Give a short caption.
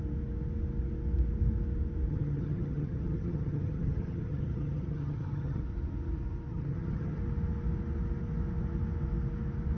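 Steady low rumble inside a Boeing 787 cabin as the airliner taxis.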